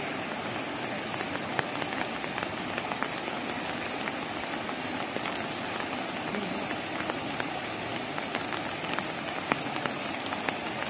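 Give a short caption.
Floodwater running across a road.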